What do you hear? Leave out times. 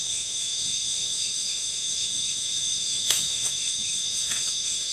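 Night insect chorus: crickets trilling steadily at several high pitches.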